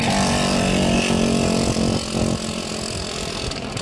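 Motor scooter running at road speed, a steady engine hum over rough wind rumble on the phone's microphone held out while riding.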